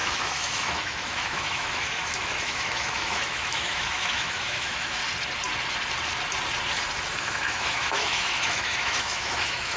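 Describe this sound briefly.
Noodles and vegetables sizzling in a hot wok as they are stirred with a spatula, a steady frying hiss with a few light clicks of the utensil against the pan.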